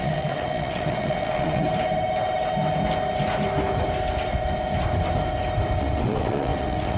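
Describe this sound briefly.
Electric train running along a station platform.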